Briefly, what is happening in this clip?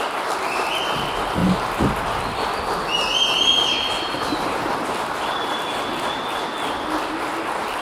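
Theatre audience applauding steadily.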